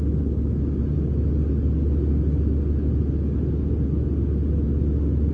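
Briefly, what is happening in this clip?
Steady deep rumble inside the cabin of an Airbus A319-111 in flight, from its CFM56 engines and the airflow, unchanging throughout.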